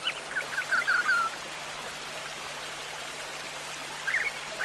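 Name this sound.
stream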